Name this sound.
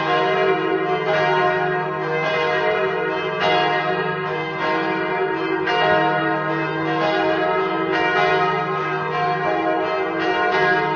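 church bell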